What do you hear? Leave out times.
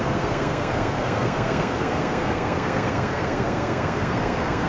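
Water pouring over a river dam spillway: a steady, even rushing.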